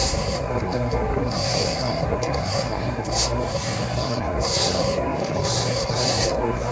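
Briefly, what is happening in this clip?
Black fine-point marker drawing on paper: faint felt-tip strokes that come and go in many short strokes with brief pauses between them.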